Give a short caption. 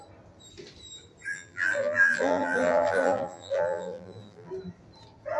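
Dog barking in bursts of several barks.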